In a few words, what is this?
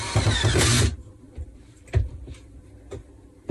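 power tool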